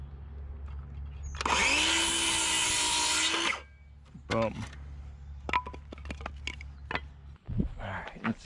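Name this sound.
circular saw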